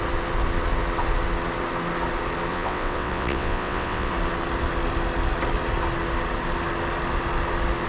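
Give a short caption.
A steady motor hum over a low rumble, holding one pitch throughout.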